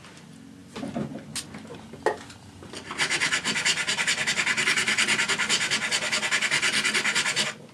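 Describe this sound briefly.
Sandpaper rubbed rapidly back and forth by hand on a red plastic toy robot shell.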